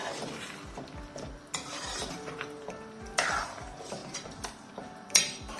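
Metal spoon stirring thick chickpea curry in a metal kadai, scraping through the gravy and clinking against the pan's sides in repeated strokes; the loudest is a sharp clink about five seconds in.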